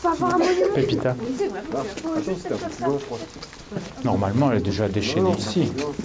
In a small path with big unruffled concrete walls, a dog is barking. It's name is Pepita. We know perfectly it barks the same everytime we pass here. This place is really a small city of dogs, it's shouting in every street !
Maintenon, France, 26 December 2016